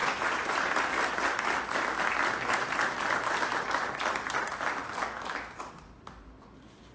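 Audience applauding, a dense steady clapping that dies away about five and a half seconds in, leaving a few stray claps.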